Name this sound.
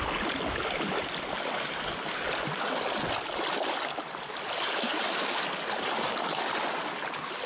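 waves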